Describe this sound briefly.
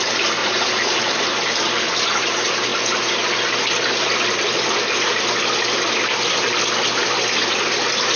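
Steady rush of running water in a turtle tank, like a filter or pump outflow, with a faint steady hum underneath.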